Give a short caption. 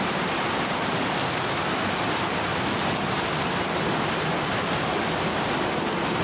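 Steady rain falling onto open water: a dense, even hiss of countless drops splashing on the surface.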